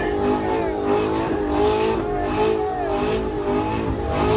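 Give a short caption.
Chevrolet Corvette V8 revved through a loud aftermarket exhaust, the revs falling away after each blip.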